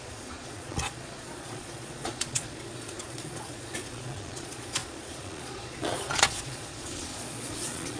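Scattered small clicks and taps of plastic and metal as the parts of an opened laptop are handled, with a short cluster of clicks about five and a half seconds in, the loudest of them.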